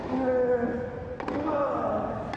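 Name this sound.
tennis rally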